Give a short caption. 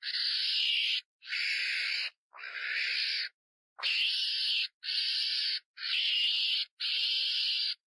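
Recorded hunting lure call of the chồn đèn, a small wild carnivore.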